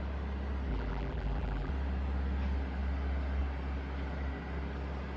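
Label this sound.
car engine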